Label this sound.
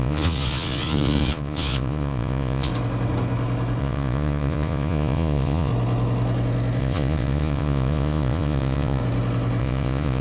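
machine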